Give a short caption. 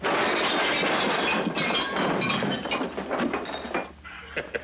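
Slapstick crash as a man falls and wooden chairs topple over.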